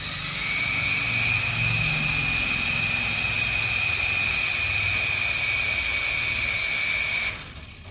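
Mini coaxial RC helicopter's small electric motors and rotors spinning, giving a steady high whine that gets louder about half a second in. The motors cut off sharply near the end and the rotors wind down.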